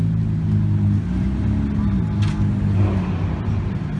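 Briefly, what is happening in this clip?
Engines and exhausts of modified cars driving slowly past, one after another: a steady deep engine drone with a few brief rises and falls in revs in the later part.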